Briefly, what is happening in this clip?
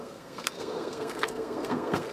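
Hands squeezing and turning marinated sliced beef in a ceramic bowl: wet squishing of meat in liquid with many sharp clicks and knocks.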